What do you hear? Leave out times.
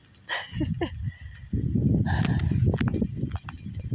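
Wind buffeting a phone microphone.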